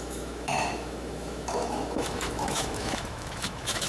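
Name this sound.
knocks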